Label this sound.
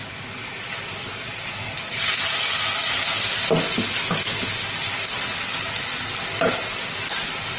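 frying food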